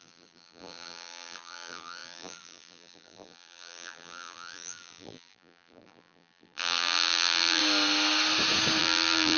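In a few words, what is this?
power tool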